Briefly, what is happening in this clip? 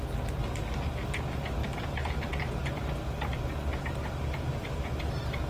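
Young kitten suckling milk from a nursing bottle: a steady run of small irregular clicks and smacks from its mouth working the nipple, over a low steady hum.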